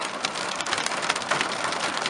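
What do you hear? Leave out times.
Hail and rain hitting the car's roof and windshield, heard from inside the cabin: a dense, steady clatter of countless small impacts.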